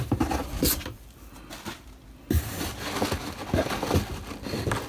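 Cardboard box flaps and packing being handled: rustling, crinkling and scattered scrapes and clicks of cardboard. There is a sharp snap about a second in, a short lull, and then the rustling picks up again.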